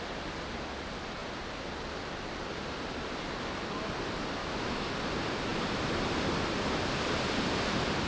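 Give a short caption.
Sea surf breaking and washing over rocks.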